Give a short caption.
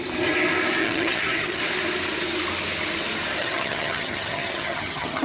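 A vintage Standard Madera commercial toilet bowl flushing from its flush valve.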